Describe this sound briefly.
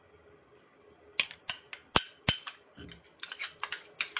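Spatula knocking and scraping against the sides and bottom of a metal pot of milk and rice while stirring: irregular clusters of short clinks and taps.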